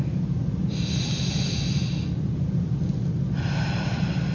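A woman's slow, deliberate breaths in a core-breathing (diaphragmatic) exercise: one breath about a second in and another near the end, over a steady low hum.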